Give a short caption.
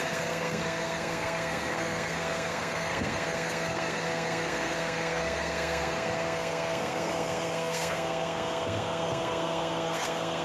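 Truck-mounted roofing conveyor running: the truck's engine and belt conveyor make a steady mechanical hum.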